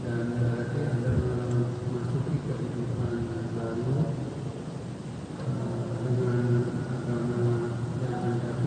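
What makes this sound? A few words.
voice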